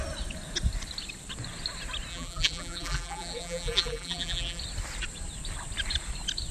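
Chickens calling faintly: chicks peeping in short high chirps throughout, and a hen giving four short clucks a little over three seconds in.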